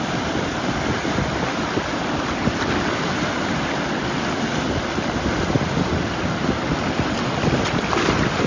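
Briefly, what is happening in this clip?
Sea surf washing and breaking over shallow rocky water, a steady rush with wind buffeting the microphone.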